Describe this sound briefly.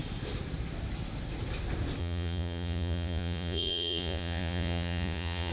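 Road traffic of trucks, cars and motorcycles passing slowly over a rough road, a continuous engine rumble with tyre noise.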